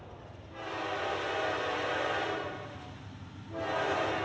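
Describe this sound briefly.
Multi-chime air horn of a Norfolk Southern GE Dash 9-40CW locomotive sounding for a grade crossing, over the low rumble of the approaching train.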